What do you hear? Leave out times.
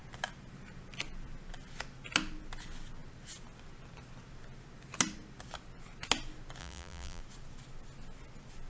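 Magic: The Gathering trading cards being handled and sorted: scattered light snaps and clicks as cards are flicked apart and laid down on piles.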